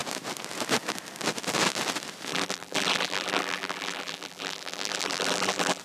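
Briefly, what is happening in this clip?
Bread kachoris deep-frying in hot oil, the oil sizzling steadily with irregular crackles and pops.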